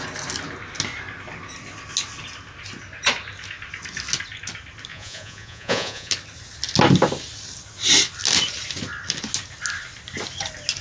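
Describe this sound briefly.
Scattered short knocks and clicks of parts and wires being handled on a wooden workbench.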